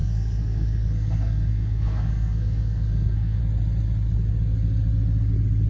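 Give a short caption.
Kubota L2900 tractor's three-cylinder diesel engine idling steadily.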